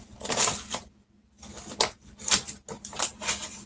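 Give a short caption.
Paper and banknotes being handled: rustling and crinkling in short, irregular bursts with brief pauses.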